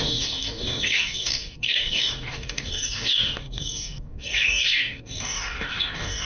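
Budgerigars chirping and chattering: a run of short, high calls that comes again and again, with a brief rustle at the start.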